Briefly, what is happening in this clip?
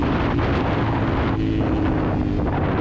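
Lexmoto LXR 125's single-cylinder 125 cc four-stroke engine running at a steady cruise, its pitch drifting only slightly, with gusty wind rush over the microphone.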